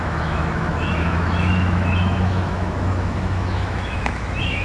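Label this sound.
bird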